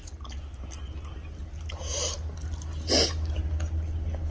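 People chewing and biting rice and chicken curry eaten by hand, with short wet smacking and squishing sounds now and then, the loudest about three seconds in. A low steady hum runs beneath.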